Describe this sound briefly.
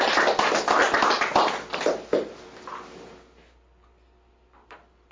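An audience applauding.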